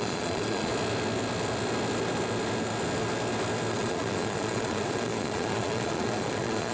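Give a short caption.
Amana Cool Zone 18C3MD 18,000 BTU wall air conditioner running steadily: fan air rushing through the grille over the hum of its rotary compressor, with a few faint steady tones and no change in level. The unit is running normally.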